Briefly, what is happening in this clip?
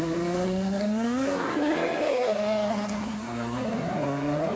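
Sports cars accelerating away one after another, their engine notes climbing and dropping back at each gear change. An Audi R8's V10 pulls away first.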